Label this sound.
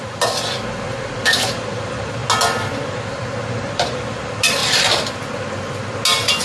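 stirring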